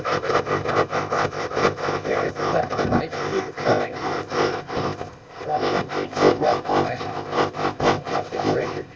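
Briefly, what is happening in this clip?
Serrated drywall jab saw sawing through a sheet of drywall in quick back-and-forth rasping strokes, in several runs broken by short pauses.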